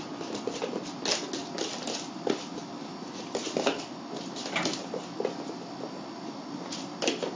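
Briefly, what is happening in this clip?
A cat's claws scratching and scrabbling on a hardwood floor as it plays, in irregular scratches and light taps, a few of them louder.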